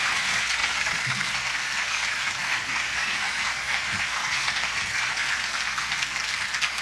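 Large seated crowd applauding, a steady even clapping that holds at full strength throughout.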